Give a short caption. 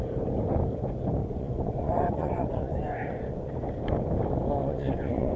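Steady low rumble with a constant hum from a boat on open water, with wind on the microphone.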